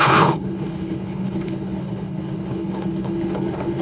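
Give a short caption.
Electric drive motor of a homemade armature lathe, spinning an armature with a steady whine.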